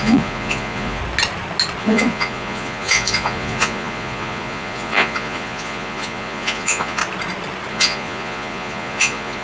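Metal spoons clicking and scraping against tubs of ice cream while people eat: scattered sharp clicks, about one every second or so.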